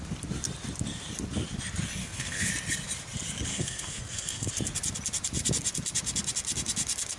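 Hand sanding with sandpaper on a small wooden ship-model hull: quick short rubbing strokes, about ten a second through the second half.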